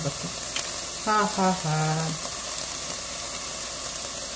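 Diced onion and yellow bell pepper frying in a pan, a steady sizzling hiss. A short voice sound cuts in over it about a second in.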